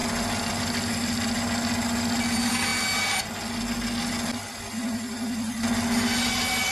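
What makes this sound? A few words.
power tool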